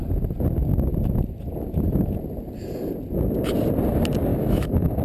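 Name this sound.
footsteps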